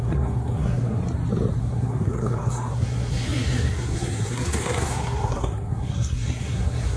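Domestic cat purring: a steady low rumble.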